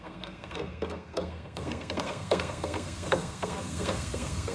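Plastic lever clamping knob being turned down a threaded bolt on the cable jack's plastic frame: a run of small irregular clicks and scrapes, a few a second.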